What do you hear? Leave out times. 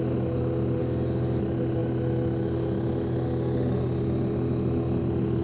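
Steady drone of a light aircraft's piston engine and propeller in cruise, heard from inside the cabin.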